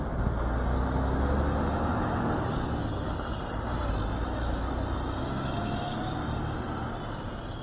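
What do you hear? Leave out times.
City street traffic: vehicle engines running as cars and trucks pass through the intersection.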